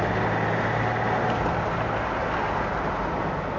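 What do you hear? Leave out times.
BMW E21 323i's 2.3-litre straight-six running steadily on the move, with wind and road noise in the open-topped cabin.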